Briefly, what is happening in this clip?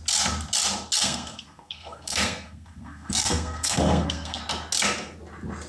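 Hand ratchet wrench clicking in short, uneven runs as the mounting screws of a pressure washer's water pump are undone.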